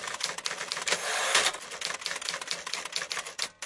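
Typewriter keys striking one at a time, about four to five a second, each a sharp clack, with a short rasping slide about a second in between the two lines of type.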